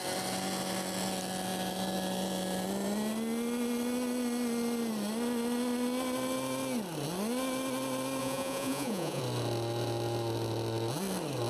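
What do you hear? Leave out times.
K&B .82 two-stroke glow engine driving a Turbax III ducted fan with a cut-down 9-blade Ramtec rotor, running at high speed and being throttled up and down.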